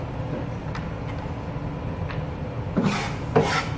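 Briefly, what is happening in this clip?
Chef's knife slicing and scraping red onion on a plastic cutting board.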